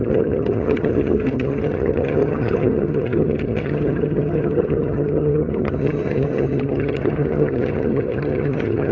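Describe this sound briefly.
Steady muffled underwater rushing heard through a camera's waterproof housing, with scuba divers' regulator exhaust bubbles gurgling now and then.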